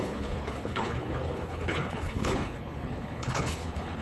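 Someone climbing an aluminium ladder: about six sharp knocks and clanks of feet and hands on the rungs, roughly a second apart, over a steady low rumble.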